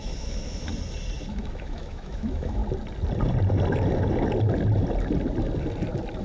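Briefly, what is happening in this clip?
Scuba diver breathing through a regulator, heard through an underwater camera housing.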